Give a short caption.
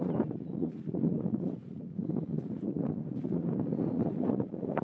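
Wind buffeting the microphone in uneven gusts, with scattered crackles.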